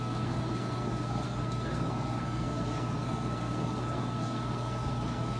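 Reef aquarium running: a steady trickle and bubbling of circulating water with small drips, over a constant low pump hum and a faint steady high tone.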